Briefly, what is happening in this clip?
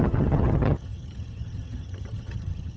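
Ghost Riot mountain bike riding fast down a dirt forest trail: loud wind rush on the microphone mixed with tyres rolling over the dirt.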